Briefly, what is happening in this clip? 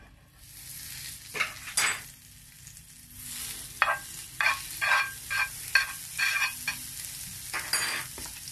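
Butter sizzling as it melts in a hot nonstick frying pan, a steady hiss.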